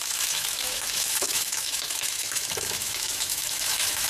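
Rice-and-egg fritters frying in hot oil in a glazed clay cazuela: a steady sizzle with many sharp crackles and spatters, and the spatulas scraping and tapping against the dish as they push the fritters together.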